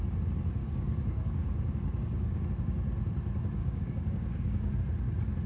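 Off-road vehicle engines running steadily at an even speed, a constant low rumble with no revving.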